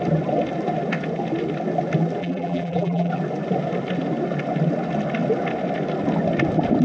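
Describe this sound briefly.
Muffled underwater ambience.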